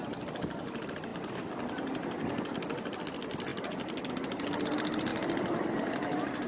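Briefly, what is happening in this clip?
Busy city street ambience: the indistinct chatter of many pedestrians talking, over the steady sound of traffic passing through a crossing.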